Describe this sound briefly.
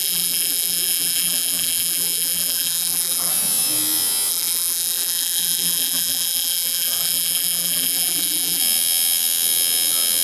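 Electric tattoo machine buzzing steadily while lining a tattoo outline.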